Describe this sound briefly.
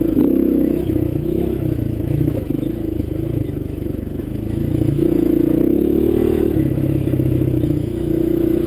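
Honda dirt bike's engine running under throttle on a rough trail.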